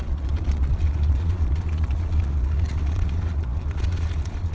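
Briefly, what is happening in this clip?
Clear plastic bag crinkling and rustling in irregular crackles as it is worked over leafy willow branches, over a steady low rumble of wind on the microphone.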